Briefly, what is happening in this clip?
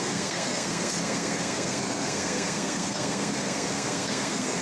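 Steady machinery hiss and hum of a running mesh-belt chain soldering and annealing tunnel furnace, with scattered sharp clicks and knocks.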